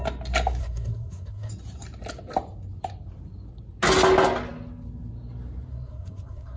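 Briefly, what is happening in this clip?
Metal transmission parts clinking and clanking as planetary gear pieces and thrust washers are handled and pulled out of the aluminium case of a Chrysler A-904 automatic transmission. Scattered light knocks.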